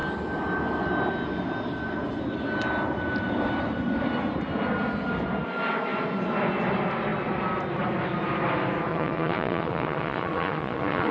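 Airplane flying over: loud steady engine noise with a whine that slowly falls in pitch.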